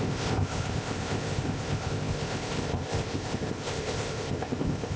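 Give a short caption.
Motorboat engine running steadily at speed.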